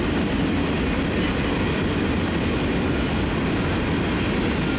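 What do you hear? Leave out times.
Freight cars rolling past close by: a steady rumble and clatter of steel wheels on the rails, unbroken as tank cars, a covered hopper and boxcars go by.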